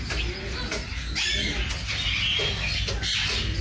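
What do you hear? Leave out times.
Many aviary birds chirping and calling over one another in quick, overlapping notes, over a low steady hum.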